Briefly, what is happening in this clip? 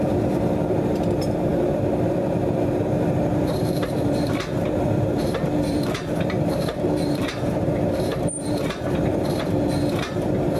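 Forging press's power unit running steadily with a held hum while a hot damascus billet is pressed.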